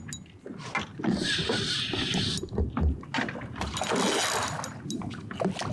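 Fishing reel buzzing and clicking as a hooked fish is played on a bent rod, in three bursts of about a second each.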